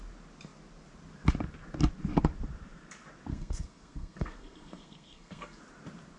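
Footsteps and camera handling: a few soft, irregular thumps and scuffs, loudest around two seconds in. A faint quick run of high ticks comes about midway.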